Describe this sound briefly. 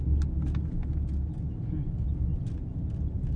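Steady low rumble of a car's engine and tyres heard from inside the cabin as it drives slowly along a rough paved road, with scattered light clicks and ticks.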